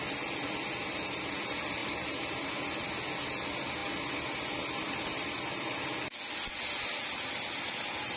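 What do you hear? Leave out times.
Sawmill band saw running steadily as its blade rips lengthwise through a teak log, an even, hissing whine.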